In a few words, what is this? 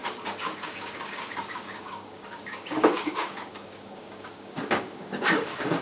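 cloth wiping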